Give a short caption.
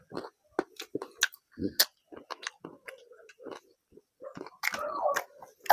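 A person chewing a mouthful of rice and fish curry with wet, irregular smacking and clicking mouth sounds.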